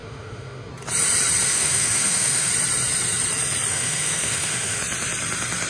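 Steady rushing hiss of air flow at a LaserStar laser welding station, cutting in abruptly about half a second in.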